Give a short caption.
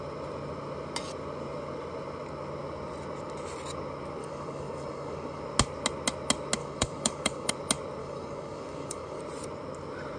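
Backpacking canister gas stove burning steadily under a titanium pot, with a metal spoon stirring in the pot.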